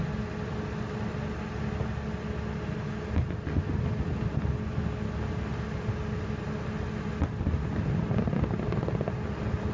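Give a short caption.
Fireworks display going off.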